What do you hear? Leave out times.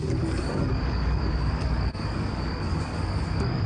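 Night crickets chirping in a steady high chorus over a low hum.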